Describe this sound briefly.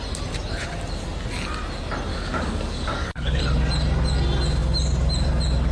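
Small birds chirping and calling over faint outdoor background noise.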